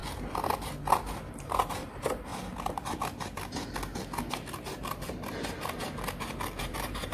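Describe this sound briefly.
Scissors cutting through a sheet of craft paper: a long run of short, quick snips, one after another, as a strip is cut off the sheet.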